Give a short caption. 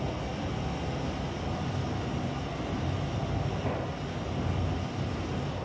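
Winch hauling a stripped Moskvich car body across a concrete garage floor.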